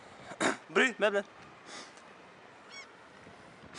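A man shouting 'Bry!' once about half a second in, followed near the end by a brief faint high chirp.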